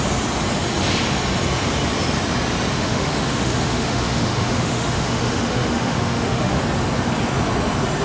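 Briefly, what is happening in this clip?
James Burns International BB38A Wire-O binding machine running with a steady mechanical hum.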